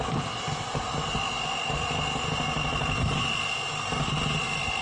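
Electric hand mixer running with a steady high-pitched whine, its beaters whisking cake batter.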